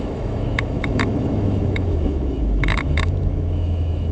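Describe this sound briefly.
BMW Z8's V8 engine running at low speed with road noise, heard from inside the cabin.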